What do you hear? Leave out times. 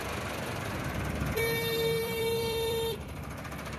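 Massey Ferguson 385 tractor's diesel engine labouring under heavy load as it drags a loaded trolley with its front wheels lifted.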